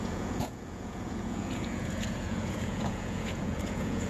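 A steady low engine hum. A sharp latch click comes about half a second in, with a few lighter clicks after, as an exterior storage compartment door on the vehicle's side is unlatched and opened.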